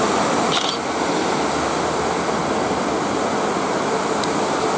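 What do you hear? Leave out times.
Steady running rumble of a Class 450 electric multiple unit on the track.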